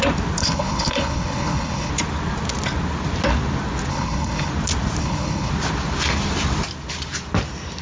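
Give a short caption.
Small metal clicks and taps as short lengths of wire are bent to right angles in a cast-iron bench vise.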